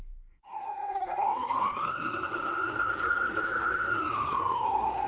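An emergency vehicle siren wailing through one slow cycle. It starts abruptly about half a second in, and its pitch dips, rises over a couple of seconds, holds, then falls toward the end, where it cuts off. A brief low rumble comes before it at the very start.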